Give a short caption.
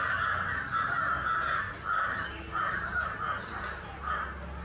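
Crows cawing over and over, with short harsh calls overlapping one another.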